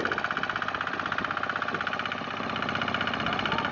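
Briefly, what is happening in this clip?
Single-cylinder diesel engine of a two-wheel walking tractor running steadily with a rapid knocking beat, working under load as the tractor struggles, stuck in sticky mud with a trailer of rice sacks.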